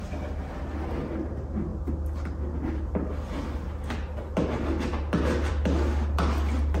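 Light rustling and soft taps of hands pressing and smoothing a vinyl overlay onto a car's plastic rear spoiler, with sharper clicks in the second half, over a steady low hum.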